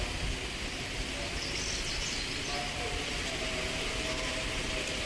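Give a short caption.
Steady outdoor hum of insects.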